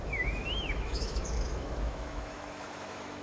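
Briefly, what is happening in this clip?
Low outdoor rumble of wind and surf with a few high bird chirps.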